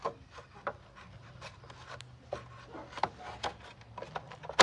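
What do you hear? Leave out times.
Irregular knocks, clicks and scraping from hand work on parts, over a faint low steady hum.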